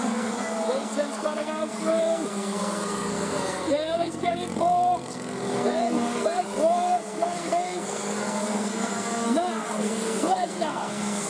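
Several racing kart engines, mostly two-strokes, revving up and down as the karts brake and accelerate through the corners and pass by. Their overlapping pitches rise and fall again and again.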